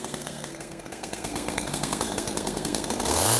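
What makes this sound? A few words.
chainsaw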